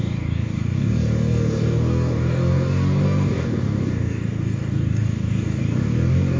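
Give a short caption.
Benelli 300's parallel-twin engine pulling through the gears.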